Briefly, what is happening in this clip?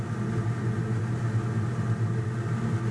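Steady machine hum: a strong low drone with a stack of even overtones above it, holding at one pitch and level.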